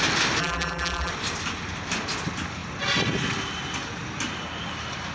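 Steady rumble and hiss of passing road traffic, with a few light clicks from small jack parts being handled and a brief louder rattle about three seconds in.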